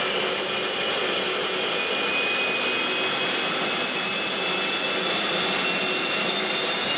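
Food processor motor running steadily with a high whine, puréeing onions, tomatoes, green chilies and ginger with olive oil into a smooth paste.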